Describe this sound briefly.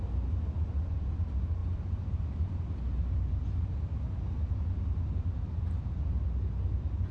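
Steady low drone of a car ferry's engines while under way, over an even hiss of wind and water.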